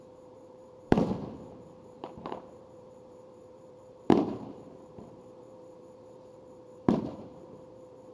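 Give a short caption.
Aerial fireworks shells going off: about a dozen sharp booms, each trailing off in an echoing rumble.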